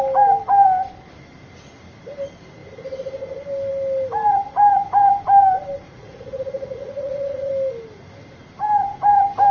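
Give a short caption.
Bangkok-strain zebra doves (perkutut) cooing.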